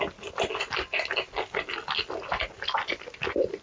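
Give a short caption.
A person biting and chewing a whole Korean blood sausage (tongsundae) coated in spicy stir-fry sauce: runs of wet mouth clicks and chewing with a few brief pauses.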